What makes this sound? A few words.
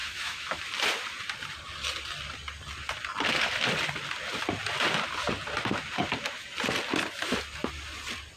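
rustling leaves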